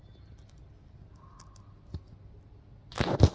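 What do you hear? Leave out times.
Irregular scraping, rustling and crackling handling noise, with a few sharp clicks, from a handheld phone moving through a cramped space.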